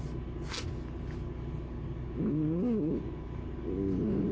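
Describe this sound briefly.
Puppy's play growls.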